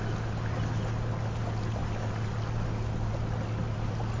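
Boat motor giving a steady low hum, with water sloshing against the hull.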